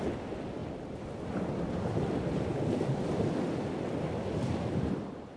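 Sea waves washing, with wind rushing, fading away near the end.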